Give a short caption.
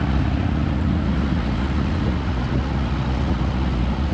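Harley-Davidson V-twin motorcycle engine running under way, with wind rushing over the microphone.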